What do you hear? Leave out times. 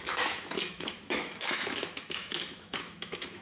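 Vintage tin toy car crumpling under the slow weight of a heavy-soled combat boot: thin sheet metal creaking and crackling with dense, irregular metallic clicks and scrapes, and a few louder cracks.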